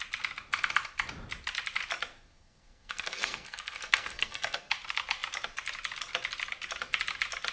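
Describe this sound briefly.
Typing on a computer keyboard: a fast, continuous run of key clicks, broken by a few brief pauses.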